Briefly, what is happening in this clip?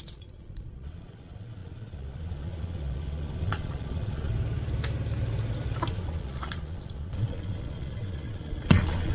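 A car tyre rolling slowly over a series of objects, crushing plastic candy containers of jelly beans, a plastic toy and oranges in a string of separate cracking, crackling and squashing bursts. A steady low hum of the car's idling engine runs underneath.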